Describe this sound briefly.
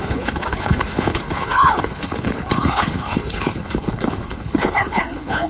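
Children shouting and calling out several times during a youth football game, over quick running footsteps on a gravel pitch and sharp knocks of the ball being kicked.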